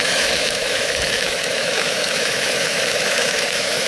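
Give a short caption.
Meat sizzling in a pan on a portable camping gas stove.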